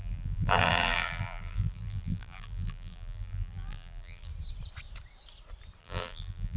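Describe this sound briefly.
Mouth sounds of a person eating rice in water by hand, close to the microphone: small wet clicks of chewing and finger-licking.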